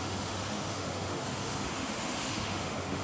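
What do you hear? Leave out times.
Brush cutter engine running at high revs while cutting grass.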